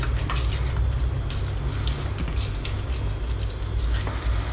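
Lemon half being pressed and twisted on a small plastic hand citrus reamer: scratchy rubbing with small scattered clicks, over a steady low hum.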